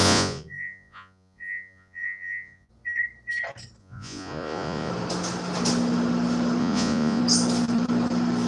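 Microwave oven being started: a knock as the door shuts, a string of short high keypad beeps, then the oven running with a steady fan noise and low electrical hum from about four seconds in.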